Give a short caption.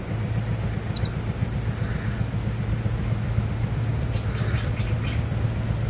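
Outdoor riverside ambience: a steady high-pitched insect drone with a few faint, short bird chirps scattered through it, over a low steady hum.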